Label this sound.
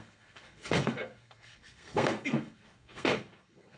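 pool noodle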